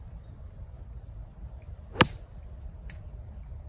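Golf iron striking a ball off grass: one sharp click about two seconds in, followed by a much fainter tick a second later, over a low steady rumble.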